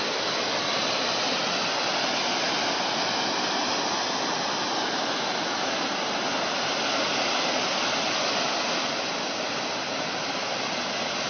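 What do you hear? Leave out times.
Waterfall plunging into a pool, a steady rushing of water throughout.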